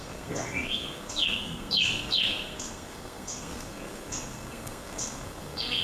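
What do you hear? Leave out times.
Woodland songbirds.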